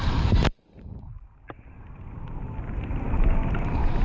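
Wind on the microphone and tyre and trail noise from a mountain bike riding fast down a wet forest singletrack. The noise cuts off suddenly with a click under a second in, then builds back up gradually.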